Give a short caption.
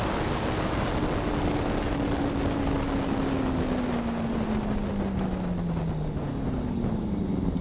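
Benelli 600i inline-four motorcycle engine under way at road speed, heard from the rider's seat.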